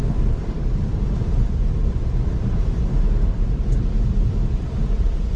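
Steady rumble of a Tesla electric car driving on a flooded road in heavy rain, heard inside the cabin: tyre and rain noise with no engine.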